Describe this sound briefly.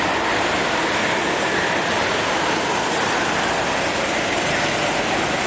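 Several go-kart engines running together at race pace, a dense, steady mechanical drone filling a large indoor hall.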